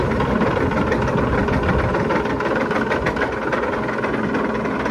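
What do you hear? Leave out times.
Tractor engine running while it works a power harrow, with a dense clatter of sharp clicks over the engine.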